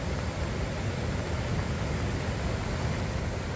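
Fast-flowing floodwater rushing past, a steady loud noise heavy in the low end.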